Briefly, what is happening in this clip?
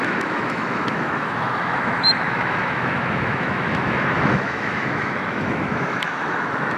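Steady rushing outdoor background noise.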